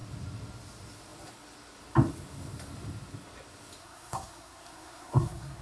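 Wooden ship's wheel being spun by hand, driving a chain-and-steel-wire steering linkage to the rudder: a low rumble that comes and goes, with two sharp knocks about one and a half and four and a half seconds in and a lighter one between them.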